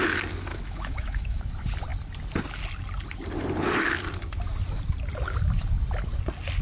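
Pond water sloshing and lapping under a low rumble of wind on the microphone, with a steady high-pitched pulsing trill over it. A soft swish comes near the start and again about three and a half seconds in.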